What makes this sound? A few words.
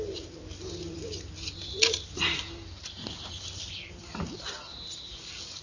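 dove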